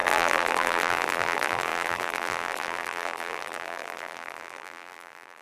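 Audience applause, a dense patter of clapping that fades away gradually until it is almost gone at the end.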